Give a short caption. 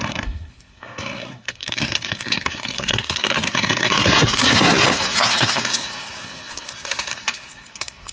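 A tree cracking and splintering as an elephant pushes it over.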